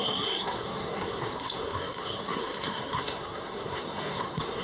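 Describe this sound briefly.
A bare hand squishing raw chicken pieces through a thick spice marinade on a steel plate: faint, irregular wet squelches and clicks over a steady low hum.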